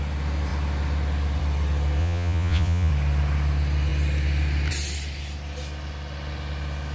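Engines of a concrete pump and a ready-mix mixer truck running steadily, with a short sharp hiss of air about four and a half seconds in.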